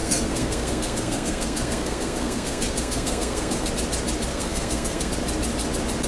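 Glass seasoning shaker shaken steadily over a pan of chopped vegetables: a rapid, even run of faint, crisp ticks.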